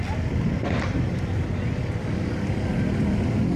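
Distant fireworks popping faintly a couple of times, the clearest about a second in, over a steady low rumble.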